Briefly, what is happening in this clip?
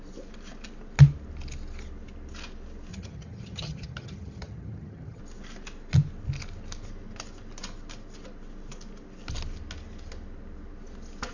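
Trading cards being slipped into plastic sleeves on a desk: soft plastic rustling.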